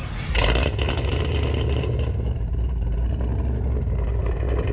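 Pontiac G8's cammed V8 with JBA long-tube headers and Borla ATAK exhaust, heard at the quad tailpipes: it jumps sharply louder about half a second in, a rev, then keeps running loud with a deep, choppy rumble, "singing".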